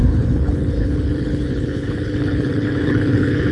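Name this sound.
motorcycle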